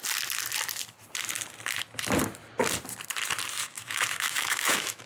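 A small cardboard box being opened and the plastic packaging inside crinkled as parts are taken out, in irregular bursts of rustling.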